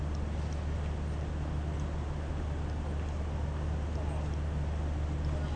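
Steady low city hum, with a constant low drone and faint voices in the distance.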